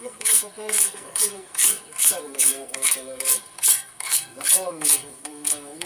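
Hacksaw cutting through blue PVC pipe, with steady back-and-forth rasping strokes at about two a second.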